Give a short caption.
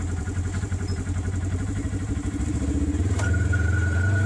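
Polaris RZR side-by-side's engine running at a steady idle.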